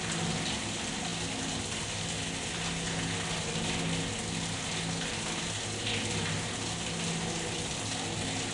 FX SaSc Heavy Water Splashes Canalisation Manhole Cover Splashing Far
Heavy Water Splashes Canalisation Manhole Cover Splashing Far
Canalisation, Cover, Far, Heavy, Manhole, Splashes, Splashing, Water